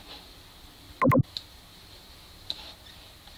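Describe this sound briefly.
Computer mouse being clicked and scrolled.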